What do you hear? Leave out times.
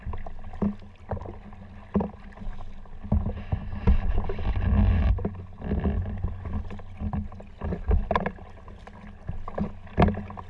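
Kayak being paddled.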